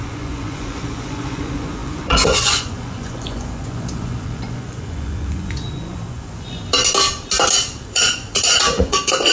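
Metal utensil knocking and scraping against a metal cooking pot while keema curry is scooped out and spread over layered biryani rice. There is one sharp clatter about two seconds in, then a quick run of clinks and scrapes over the last few seconds.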